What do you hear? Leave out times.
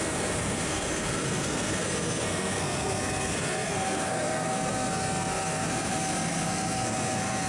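Helicopter in flight heard from inside the cabin: a loud, steady engine and rotor noise with a constant whine running through it.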